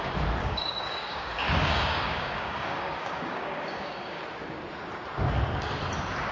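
Table tennis play: celluloid ping-pong balls clicking off tables and bats, with a few short high squeaks and a louder sharp hit near the end.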